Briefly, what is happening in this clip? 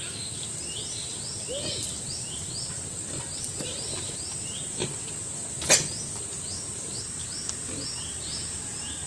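Outdoor insect chorus: a steady, high-pitched insect drone with a run of quick, repeated short chirps over it. There is one sharp click late on.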